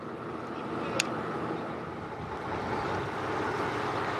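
Fishing boat under way: steady engine noise with water rushing past the hull, growing a little louder about three seconds in. A short sharp click about a second in.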